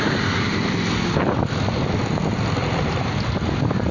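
Wind rushing over a phone microphone on a moving motorcycle, with the motorcycle's engine and road noise underneath. The hiss turns duller about one and a half seconds in.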